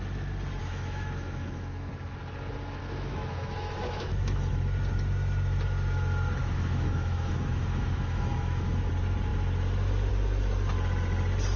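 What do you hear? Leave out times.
Kubota B2601 compact tractor's three-cylinder diesel engine running steadily as the tractor digs with its front-loader stump bucket, with a few sharp knocks.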